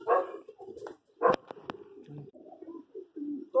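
Domestic pigeons cooing, low repeated coos, with two sharp clicks about one and a half seconds in.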